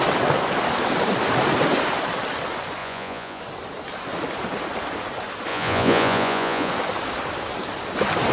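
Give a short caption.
Sea surf: waves breaking and washing up a beach.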